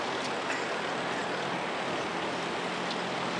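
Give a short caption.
Steady traffic noise with the low, even hum of idling vehicle engines, unchanging throughout.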